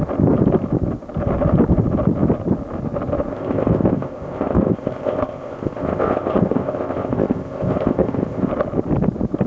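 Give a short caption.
Wind buffeting the microphone of a camera mounted on the back of a moving bicycle, with frequent irregular knocks and rattles as the ride's vibrations jolt the tripod mount.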